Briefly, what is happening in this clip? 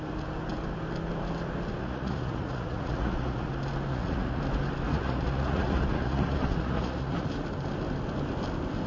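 Car driving, heard from inside the cabin: steady road noise with an engine hum.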